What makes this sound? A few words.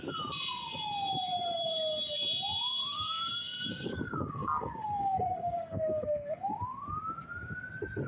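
siren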